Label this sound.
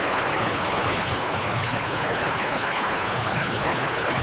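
ocean waves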